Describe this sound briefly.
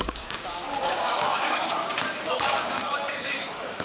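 Basketballs bouncing on a hard court, many separate bounces from several balls at once, with players' voices chattering and calling out.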